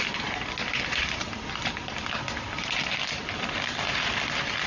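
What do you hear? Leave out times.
Thin plastic gallon storage bag crinkling and rustling in irregular bursts as a paper-towel-wrapped loaf is pushed into it.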